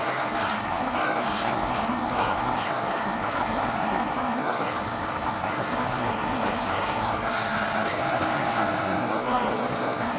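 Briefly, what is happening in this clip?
Steady road noise from passing vehicles.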